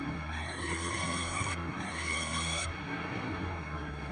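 Peregrine falcon giving two long calls, each about a second long and rising slightly in pitch, over a steady low rumble.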